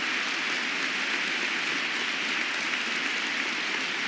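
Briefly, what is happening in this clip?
A large audience in a hall applauding.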